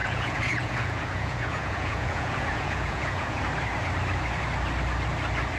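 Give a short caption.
Steady low drone of the shed's nine ventilation fans running, under the dense, continuous chatter of a large flock of broiler chickens.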